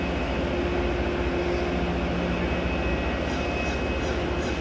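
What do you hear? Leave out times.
MBTA commuter rail train of bilevel coaches running alongside the platform.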